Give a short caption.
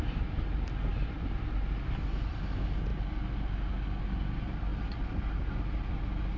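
Steady low rumble of a car's engine idling, heard inside the cabin.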